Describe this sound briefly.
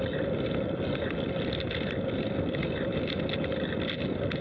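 Steady rushing wind and travel noise on the microphone of a camera moving along a paved road, with a constant hum underneath.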